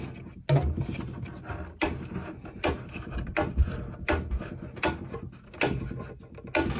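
Rocker switches on a Reliance Controls 10-circuit manual transfer switch being flipped one by one from line to generator: eight sharp clicks, about one every three-quarters of a second.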